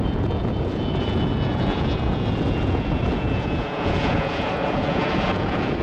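Twin-engine business jet with rear-mounted turbofan engines passing overhead: steady jet engine noise, with a high turbine whine that falls in pitch as the aircraft goes by.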